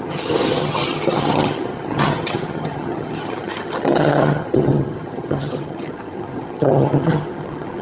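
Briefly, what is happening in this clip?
Cardboard packaging handled by hand: the shipping carton and the shrink-wrapped iPad retail box scrape and rustle as the box is slid out from between its moulded pulp end cushions.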